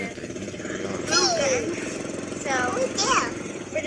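Side-by-side utility vehicle's engine running steadily, with girls' high voices over it twice.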